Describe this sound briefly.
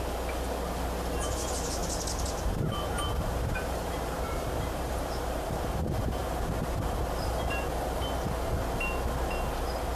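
Wind chimes tinkling irregularly, single short notes at different pitches.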